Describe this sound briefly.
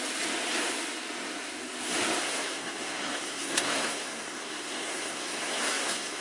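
Hand rubbing and smudging paint on a stretched canvas: soft swishing strokes over a steady hiss.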